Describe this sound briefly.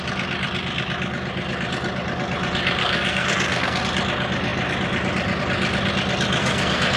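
Clyde/EMD G6B diesel-electric locomotive running under load as it draws nearer, growing louder.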